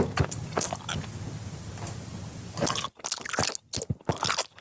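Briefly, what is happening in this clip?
ASMR mouth noises made right into a microphone: a run of irregular clicks.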